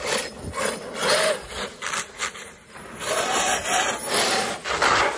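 An 8S electric RC rally car being driven hard on street tyres over a rough road: its motor whines up and down in repeated short throttle bursts over a steady rough scrub of tyres on the chip-seal.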